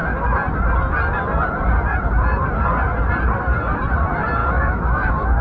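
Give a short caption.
A large flock of geese honking, many overlapping calls at once, as the flock takes flight.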